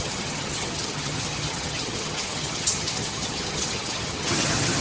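Heavy rain pouring onto a flagstone patio: a steady rushing hiss with a few sharp close drop ticks. About four and a half seconds in it becomes louder and fuller.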